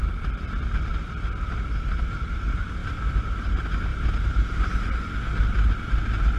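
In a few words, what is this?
wind noise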